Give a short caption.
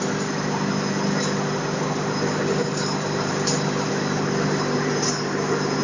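FIMAK spice-crushing mill with its electric motor running steadily: a constant hum of several low tones under a dense whirr.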